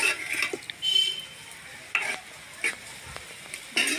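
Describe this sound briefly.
A metal spatula stirring and scraping a crumbly mixture frying in a steel pan over a wood fire: a steady sizzle broken by repeated sharp scrapes and clicks of metal on the pan.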